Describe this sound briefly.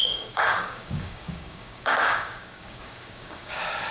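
Table tennis ball bouncing and clicking between points.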